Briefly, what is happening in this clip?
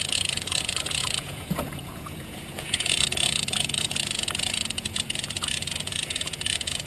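A fishing reel worked against a hooked salmon: two long stretches of fast fine clicking and hiss over a steady low hum.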